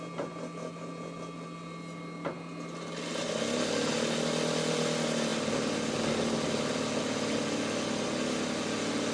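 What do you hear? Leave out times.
Ranew 130 zigzag sewing machine stitching free-motion embroidery at speed, in three runs.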